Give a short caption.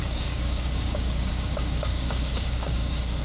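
A semi truck's diesel engine idling with a steady low hum, under a faint hiss of ground pork frying in a skillet.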